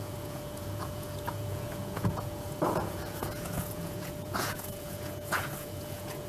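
Hands kneading soft yeast dough in a large bowl: a few soft squishes and slaps of the dough, the strongest about two and a half seconds in, over a faint steady hum.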